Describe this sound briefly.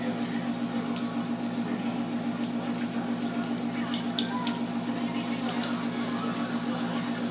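Thin stream of tap water running into a bathroom sink, with small splashes and drips as a cat paws at the stream, over a steady low hum.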